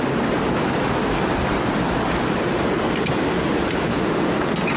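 River rapids rushing steadily over rocks, with a few short clicks and crackles in the second half.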